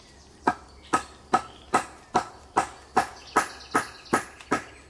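A knife being batoned into the end of a small log: a baton strikes the blade's spine about twelve times in a steady rhythm, about two and a half blows a second, driving the blade deeper into the wood.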